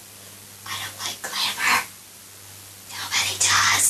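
A person whispering in two short bursts, about a second in and again near the end, over a faint steady low hum.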